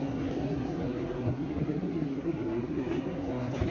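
An R160B subway car with Siemens propulsion running steadily along the track: an even rumble with a strong low hum, and a few faint clicks from the wheels on the rails in the second half.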